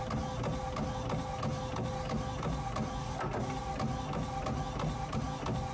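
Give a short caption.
Epson WorkForce WF-7210 inkjet printer printing.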